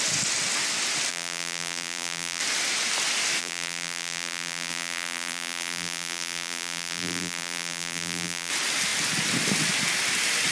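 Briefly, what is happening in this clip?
Heavy rain pouring onto a wet street, a steady hiss.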